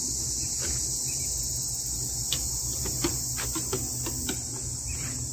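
Steady high-pitched chorus of insects, crickets by their sound, with a few faint clicks near the middle.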